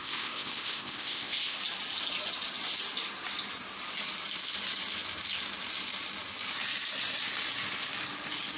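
Egg-coated shami kababs shallow-frying in a pan of hot oil: a steady sizzle with many fine crackles.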